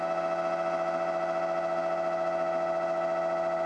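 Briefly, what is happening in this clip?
Tungaloy DoRec11 indexable milling cutter with LQMU-MJ inserts, on a long overhang, cutting in a CNC machining centre and giving off a loud, steady, high-pitched squeal: the chatter that comes with the long overhang.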